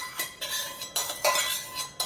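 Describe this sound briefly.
Metal spoon scraping and clinking against the inside of a stainless steel pitcher, scraping the last of the lye solution out, in repeated bursts with a metallic ring.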